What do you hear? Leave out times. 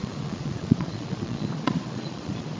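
Irregular sharp knocks of tennis balls bouncing on a hard court and being struck by a racket.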